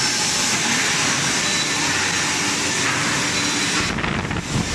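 Loud, steady machinery din of a hot forging line, with a constant hiss. About four seconds in, a low rumble comes up and the hiss drops away.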